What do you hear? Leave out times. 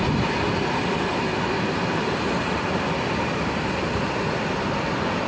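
A PKP Intercity Stadler FLIRT (ED160) electric multiple unit rolling past, its wheels rumbling on the rails.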